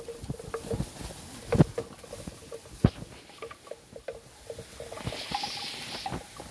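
Footsteps crunching irregularly through dry leaf litter and twigs, with foliage rustling. A short hiss of leaves brushing past, about five seconds in.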